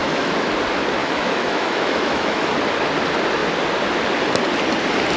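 Creek water rushing steadily, with a couple of faint clicks near the end.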